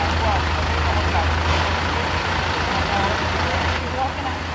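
Outdoor ambience from flood footage: a steady low hum under an even wash of noise, with faint distant voices.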